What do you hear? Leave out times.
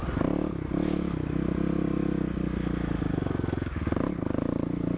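Kawasaki KLX250 single-cylinder four-stroke dirt bike engine with an FMF Q4 exhaust, revving up and down as it is ridden along a dirt trail.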